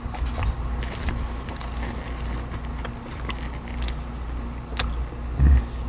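A person eating ice cream from a tub with a metal spoon: scattered small clicks of the spoon and chewing, over a steady low hum inside the car. A short low thump comes near the end.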